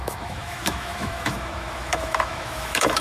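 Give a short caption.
Irregular clicks and knocks of a screwdriver and other hand tools on the plastic trunk panels and their fasteners.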